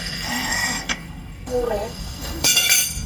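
Metal clinking against metal, with one bright, ringing strike about two and a half seconds in, as tools work on the heavy roller's wheel bolts.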